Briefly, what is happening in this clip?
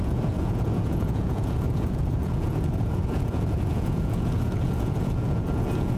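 Airbus A330-200 turbofan engines heard from inside the passenger cabin at a window seat over the wing during the take-off ground roll.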